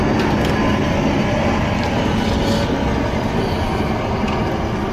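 Steady background noise, like a running fan or ventilation, slowly fading, with a few faint light clicks.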